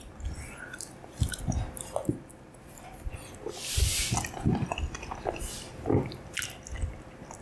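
Close-miked chewing of soft meatballs, mashed potatoes and lingonberry jam, with small wet mouth clicks and smacks. A short breathy hiss comes about four seconds in.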